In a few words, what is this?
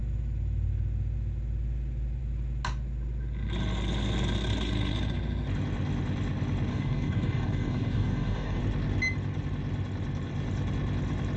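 cotton candy machine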